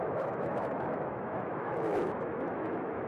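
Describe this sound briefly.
Jet engine noise of a Sukhoi Flanker-family fighter flying overhead: a loud, steady noise with a few brief crackles.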